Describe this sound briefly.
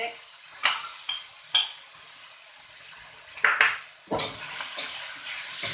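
Metal spatula scraping and clanking against a steel wok while sliced meat fries in hot oil, with stretches of loud sizzling as the food is stirred.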